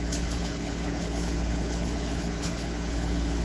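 Steady low mechanical hum with several faint steady tones in it, with a few faint rustles as the crocheted blanket is handled.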